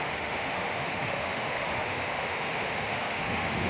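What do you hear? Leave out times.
Steady rushing of a torrent of muddy floodwater pouring overland, the flash flood of a burst dam.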